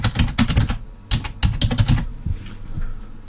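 Typing on a computer keyboard: a fast run of keystrokes that thins out and grows quieter over the last second or so.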